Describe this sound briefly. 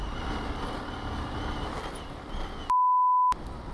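Motorcycle riding along at speed, its engine running under a steady rumble of wind and road noise on the open microphone.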